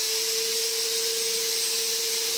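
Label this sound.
fogger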